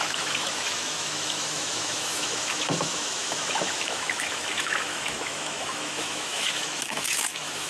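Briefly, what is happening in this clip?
Knocks and clicks of a paddle and gear against a canoe's hull, scattered over a steady hiss of the moving river.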